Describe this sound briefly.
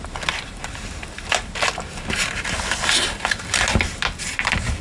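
Origami paper rustling and crinkling as a many-layered folded model is worked and creased by hand. It comes as faint, irregular crackles.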